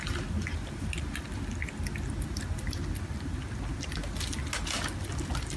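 Toy poodle eating from a bowl: faint, irregular chewing and crunching clicks.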